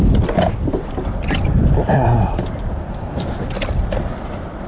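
A run of knocks, clicks and rattles of gear being handled on a kayak.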